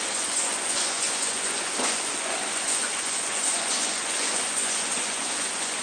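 Steady hiss with a few faint, scattered clicks and taps.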